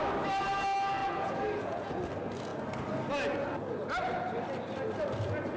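Arena crowd of spectators shouting and cheering, many voices overlapping, with a short held tone about half a second in.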